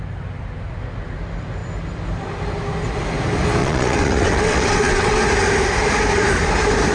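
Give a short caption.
London Northwestern Railway Class 350 Desiro electric multiple unit running along the platform.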